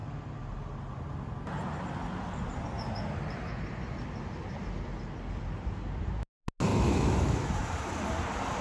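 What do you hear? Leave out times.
Street traffic.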